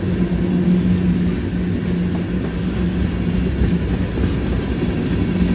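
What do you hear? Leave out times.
Freight train of tank cars and covered hoppers rolling past, a steady rumble of steel wheels on the rails.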